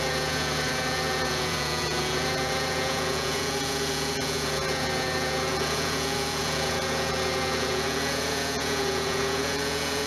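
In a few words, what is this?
winch truck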